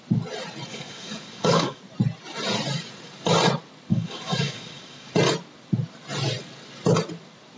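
A knife slicing through kinetic sand in repeated cuts. Each cut ends in a sharp tap of the blade on the surface below, about every two seconds, followed by a softer thud, with soft grainy crunching in between.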